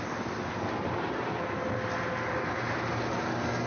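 Distant helicopter flying over the sea: a steady low drone that grows louder near the end, mixed with wind noise on the microphone.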